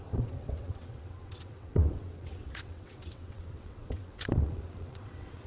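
Distant aerial fireworks shells bursting, heard as deep, dull booms about four times, over a steady high trill of insects such as crickets.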